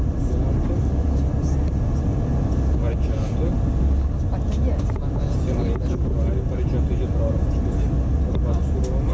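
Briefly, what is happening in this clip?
Cabin noise of an ETR 460 electric tilting train running at speed: a steady, loud low rumble from the running gear and the rails. Voices are heard briefly now and then over it.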